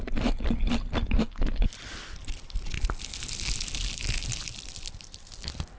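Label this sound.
fried banana fritter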